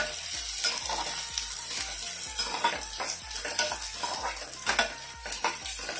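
Sliced onions, green chillies and garlic sizzling in hot oil in a metal kadhai, with a ladle scraping and stirring them around the pan in irregular strokes. The onions are being fried until their rawness is gone.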